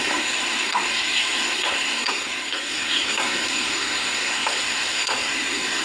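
Sharp, irregularly spaced clicks and taps of hands and a tool working at the metal shaft fitting of a hand-tractor plough, about eight over a few seconds, the loudest a little past five seconds in.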